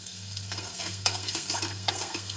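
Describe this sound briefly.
Battered okra strips deep-frying in hot oil in an iron kadai, sizzling steadily, with sharp scrapes and clinks now and then as a perforated steel spatula turns them against the pan. A low hum pulses regularly underneath.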